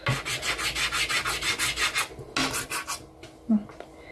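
Black soft pastel stick scratched quickly back and forth on paper, about six strokes a second, then stopping. A single sharp tap about two and a half seconds in, followed by a quieter stretch.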